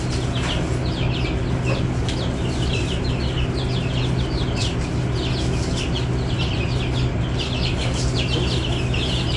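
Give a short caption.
Many young chicks peeping continuously, short quick chirps overlapping one another, over a steady low hum.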